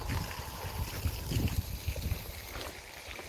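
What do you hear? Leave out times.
Low, irregular wind rumble on the microphone.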